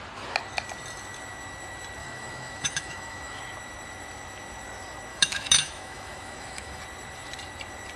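Metal spoon clinking and tapping against a small glass jar and a glass bowl while dry sambal is spooned out, a handful of light clinks with the loudest pair about five and a half seconds in.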